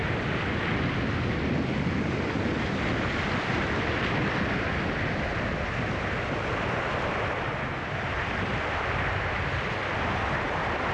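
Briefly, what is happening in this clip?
Wind buffeting the microphone over the steady rush of a shallow stream riffle pouring over stones, a constant noise without pauses.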